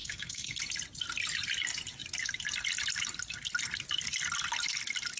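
Small tabletop fountain running faintly: water from a submersible pump falling over pebbles into the bowl, with soft, irregular splashing and dripping.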